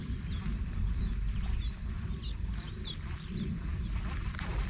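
Scattered short chirping calls of small animals over a steady faint high whine, with wind rumbling on the microphone. One sharp click comes near the end.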